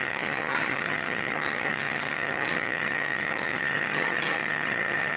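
Scissors cutting through cotton fabric, a few soft snips spaced about a second apart, over a steady background hiss with a faint high whine.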